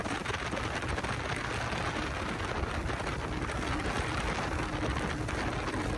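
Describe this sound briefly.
2002 Fountain 35 Lightning powerboat's twin engines running steadily at cruise, with wind rushing over the microphone and spray hissing off the hull.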